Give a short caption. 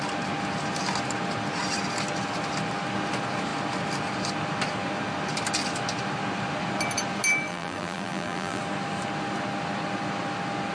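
Glassware being handled.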